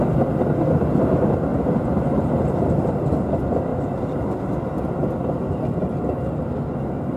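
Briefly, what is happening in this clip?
Metra commuter train passing close by.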